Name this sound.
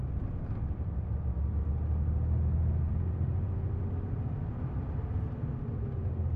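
bus engine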